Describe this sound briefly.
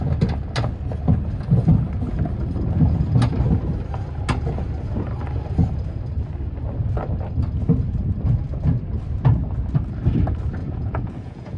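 A vehicle towing a car on an A-frame tow bar, driving.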